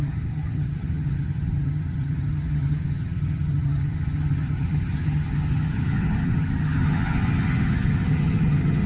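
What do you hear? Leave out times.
Road traffic on a wide multi-lane highway.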